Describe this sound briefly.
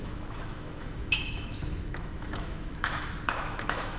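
Table tennis rally: the ball clicking off bats and table in quick, irregular succession.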